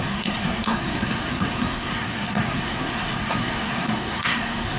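Plastic clips of a Samsung Galaxy S8's inner housing snapping into place as it is pressed down by hand. It comes as a series of sharp, irregular clicks, with three louder snaps, the loudest near the end.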